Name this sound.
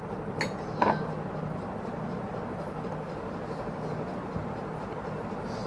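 glass bowl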